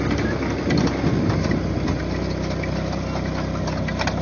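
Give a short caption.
Small crawler tractor running steadily while working a rear-mounted rotary tiller through the soil, a steady engine note with irregular clatter from the tiller.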